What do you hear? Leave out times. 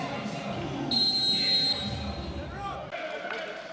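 A volleyball bouncing a few times on a hard indoor court floor, heard over the noise of an arena crowd.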